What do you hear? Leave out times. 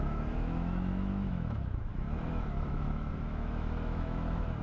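Bajaj Dominar 400 single-cylinder engine running at road speed, with wind noise on the microphone.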